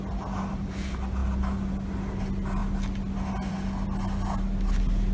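Pencil lead scratching faintly on drawing paper in a series of short strokes, the strongest near the end, over a steady low hum.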